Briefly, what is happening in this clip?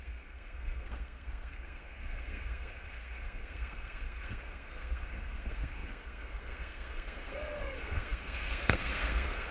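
River rapids rushing, growing steadily louder as the inflatable kayak runs into the rapid, with wind rumbling on the microphone throughout.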